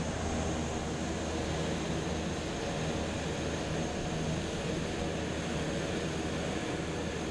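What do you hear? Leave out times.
Propeller aircraft's piston engine running steadily.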